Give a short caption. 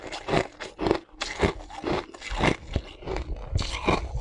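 Close-miked crunching of hard ice pieces being bitten and chewed.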